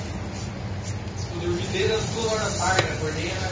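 Light rasping of a T-handle tyre-repair reamer being worked into a puncture in a car tyre, over a steady low hum and faint background voices.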